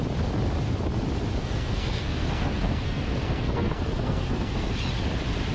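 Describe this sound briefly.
Steady wind buffeting the microphone over the rushing wash of a passenger ferry's churning wake, with a low rumble underneath.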